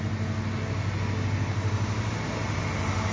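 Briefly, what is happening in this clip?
Multi-chime air horn of a TCDD DE 33000-class diesel-electric freight locomotive, built to the EMD GT26CW-2 design, sounding two long chord blasts as a level-crossing warning.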